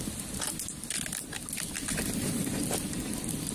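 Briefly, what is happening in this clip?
Dry bamboo poles clattering and knocking as they are handled and leaned against a rock, with scattered sharp clicks and a few short bursts of rustling.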